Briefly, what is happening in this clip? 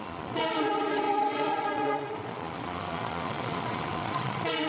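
EMD WDP4 diesel-electric locomotive sounding its horn in a series of blasts as it approaches.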